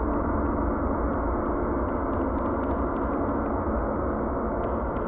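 Steady, dense, deep ambient drone of a horror soundscape that holds at one level without change, with faint crackles above it.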